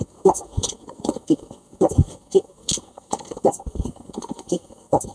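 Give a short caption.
An Australian Shepherd taking treats from a hand and shifting about on a hard floor.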